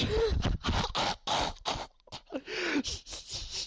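A person's voice making high-pitched, squeaky noises instead of words: short rising-and-falling squeals mixed with breathy bursts.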